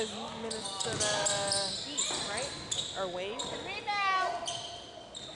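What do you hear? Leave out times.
Basketball game in an echoing gym: the ball bouncing on the hardwood floor, with indistinct voices of players and onlookers calling out, and a few short high squeaks.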